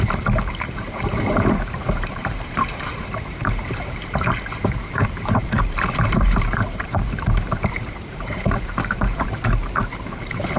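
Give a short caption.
Kayak paddling: irregular splashes and sharp knocks of the paddle.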